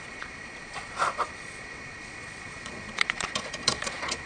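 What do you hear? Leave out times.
Hard plastic Lego Bionicle pieces clicking and snapping as they are handled and pressed onto the figure's joints, in irregular short clicks, busiest in two stretches.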